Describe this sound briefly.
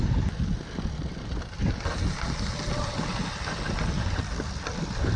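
Wind noise on the microphone of a camera riding along on a moving bicycle, mixed with tyre noise on the road.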